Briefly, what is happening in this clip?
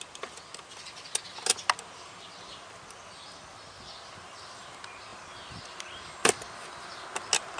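Scattered sharp clicks and snaps of hard plastic being nipped and trimmed with a hand cutting tool at the edge of a 2003 Toyota 4Runner's dash switch panel. There are about ten short clicks at uneven intervals.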